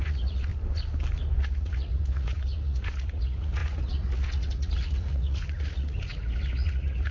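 Several woodland birds chirping and calling in many short, high notes, over a steady low rumble and the footsteps of someone walking along a dirt path.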